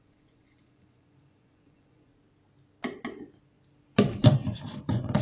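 Hard plastic laundry bottles and a measuring cap being handled and set down: after a quiet start, two sharp clicks, then a quick run of louder knocks and rattles.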